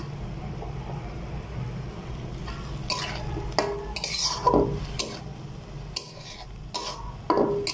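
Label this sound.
spatula stirring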